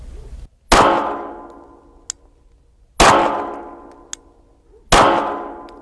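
Three single pistol shots from a Glock, fired slowly about two seconds apart, each trailing off over about a second. A faint tick follows each of the first two shots.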